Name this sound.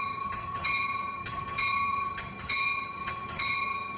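bell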